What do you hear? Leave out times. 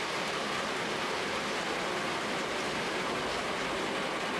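Stone-crushing plant running: the crusher, conveyor belts and screen working rock, a loud, steady mechanical din with no breaks.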